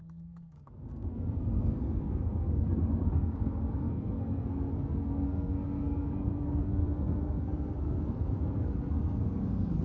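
A few faint clicks, then about half a second in, the steady road and engine rumble of a moving car comes in suddenly and stays loud.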